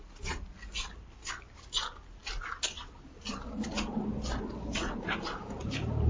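Footsteps of a person walking at a steady pace, about two steps a second, each a short crisp scuff. A vehicle's low rumble builds up under them and grows louder near the end.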